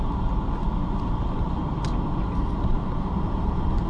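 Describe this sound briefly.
Steady road and engine noise of a car driving at highway speed, heard inside the cabin, with a few short clicks.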